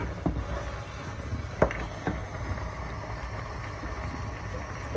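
A wooden spoon stirring in a metal cooking pot of tripe and spinach, with a few short knocks against the pot, the loudest about two seconds in, over a steady low background noise.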